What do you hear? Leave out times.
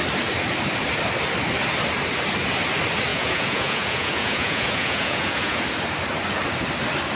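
Fast-flowing floodwater rushing and churning, a loud, steady rush of water with no let-up.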